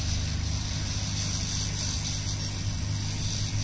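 Hot air rework station blowing hot air through its nozzle to heat a chip on a mobile phone circuit board: a steady fan hum with an airy hiss.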